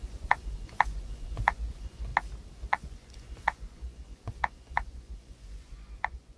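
Short clicks from a VW Golf infotainment touchscreen's touch feedback as its settings list is scrolled and tapped: about ten sharp ticks at uneven intervals.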